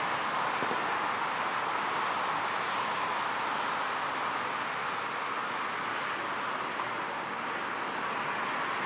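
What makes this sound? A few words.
jet engine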